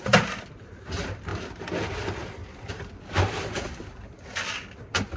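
Calf grain being scooped and poured in several short pours, with a sharp knock about a third of a second in and another near the end.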